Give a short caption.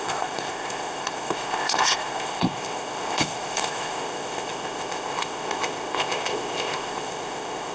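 Hatchet chopping wood on a stump.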